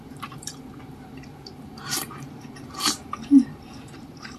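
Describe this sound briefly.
Close-miked chewing of rice and stir-fried greens.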